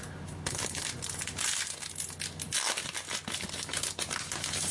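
Foil wrapper of a Yu-Gi-Oh! booster pack crinkling in the hands as it is torn open: a run of irregular crackles and rustles, loudest about three seconds in.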